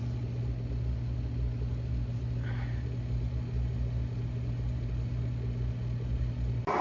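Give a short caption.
GE top-load washer's drain pump running with a steady low hum, pumping water out during the spin cycle.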